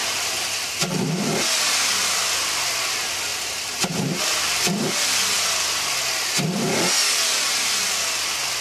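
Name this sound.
truck engine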